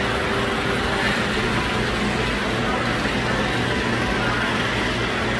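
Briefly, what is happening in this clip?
Steady mechanical running noise of a miniature model train layout, with even background hum and no distinct clicks or knocks.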